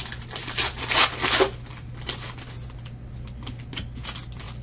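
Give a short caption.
Foil trading-card pack wrappers being torn open and crinkled by hand, in repeated short bursts, over a steady low hum.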